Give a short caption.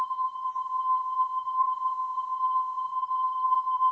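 1 kHz line-up tone that accompanies colour bars at the head of a videotape, used to set audio levels.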